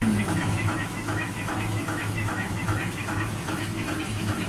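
Play-Doh packing machine running, with a steady low hum and a rhythmic clatter repeating two to three times a second as it turns out sealed bags.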